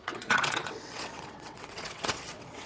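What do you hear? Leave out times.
Clear plastic packaging bag crinkling in irregular bursts as it is opened and its contents pulled out.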